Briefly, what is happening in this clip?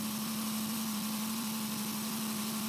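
Quarter-scale model Bentley BR2 rotary aero engine running steadily at speed on the ground, propeller turning.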